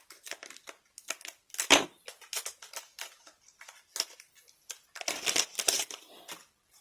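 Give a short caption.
Foil wrapper of a trading-card booster pack crinkling and tearing as it is opened, in a run of short crackles.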